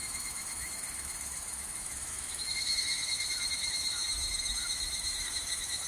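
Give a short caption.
Animal chorus of several high, steady trills overlapping, swelling and fading in turn, over a low rumble.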